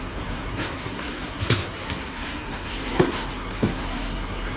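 Handling noise as a foam RC plane and its styrofoam packaging box are moved about: a few soft knocks and rustles over steady room hiss.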